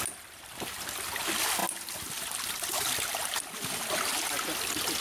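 Water splashing and sloshing as a heavy all-wheel-drive motorcycle is pushed and hauled through shallow river water by people wading, with three sharp knocks.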